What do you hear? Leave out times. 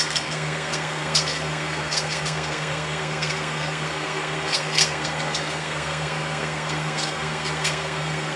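Light clicks and taps of small parts and tools handled on a chainsaw under repair, coming in small clusters over a steady low hum.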